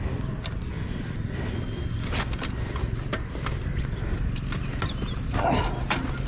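Wind rumbling on the microphone during a bicycle ride, with scattered clicks and rattles throughout and a brief cry about five and a half seconds in.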